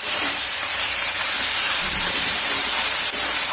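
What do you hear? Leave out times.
Chicken mince frying with spices in oil in a metal kadai, sizzling steadily while a metal spatula stirs it and scrapes against the pan in repeated strokes.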